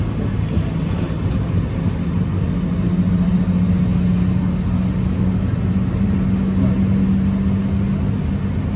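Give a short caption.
Class 323 electric multiple unit heard from inside the passenger saloon while under way: a steady rumble of wheels on track, with a low drone from the traction equipment that climbs in pitch in steps as the train gathers speed.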